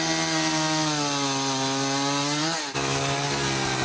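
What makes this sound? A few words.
chainsaw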